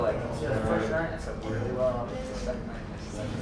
neoscenes: Trident Cafe and Bookstore
CO, USA, 16 June 2010